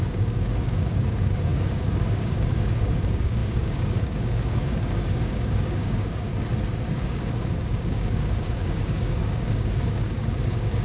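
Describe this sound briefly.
Steady car-cabin noise in a heavy downpour: a constant low rumble from the car with the hiss of rain over it.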